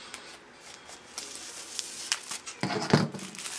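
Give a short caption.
Plastic shrink-wrap crinkling and tearing as it is cut and pulled off a photo frame.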